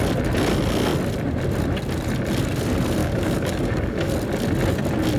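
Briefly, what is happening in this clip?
Car driving on a rough gravel road, heard from inside the cabin: a steady engine drone mixed with rumble from the tyres on the loose surface.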